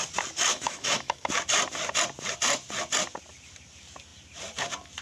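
Hand saw cutting through a bamboo tube in quick, even back-and-forth strokes, about five a second, stopping about three seconds in.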